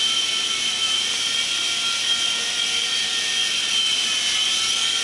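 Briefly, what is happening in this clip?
Micro Hughes 300 RC helicopter's small electric motor and rotors whining steadily in flight, a high, drill-like whine that wavers slightly in pitch as it hovers.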